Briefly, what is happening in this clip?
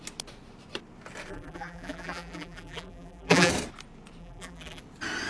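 Scattered clicks and taps and short bursts of rustling and tearing from hands working on car badges.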